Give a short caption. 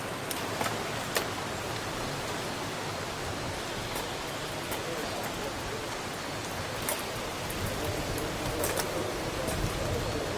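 A large pack of mountain bikes riding past on a paved road: a steady rush of tyres and chains.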